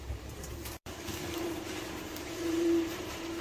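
Steady machine hum from the cable car station's machinery, with a low rumble. The hum swells a little near the end, and the sound cuts out completely for a moment about a second in.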